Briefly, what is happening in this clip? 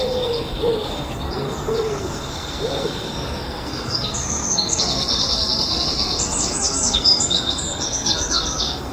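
Small songbirds singing in high twittering phrases and trills, with two longer buzzy notes, over a steady background hum.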